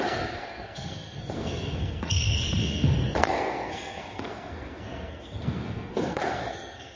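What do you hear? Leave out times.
Squash rally.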